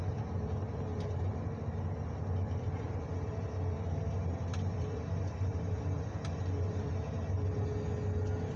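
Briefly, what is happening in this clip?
John Deere 1910G forwarder's diesel engine running steadily, heard from inside the cab while the hydraulic crane works.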